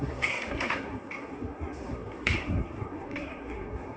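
Plastic building blocks clicking and clacking together as they are handled and pressed on, a few sharp clicks, the loudest about two and a half seconds in.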